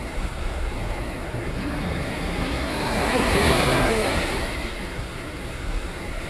Donghe Township, Taitung County - At the seaside
The weather is very hot, Sound waves